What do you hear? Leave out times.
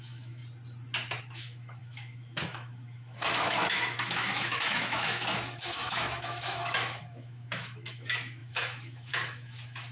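Wire refrigerator shelf and plastic fridge parts clinking and knocking against a sink as they are washed by hand.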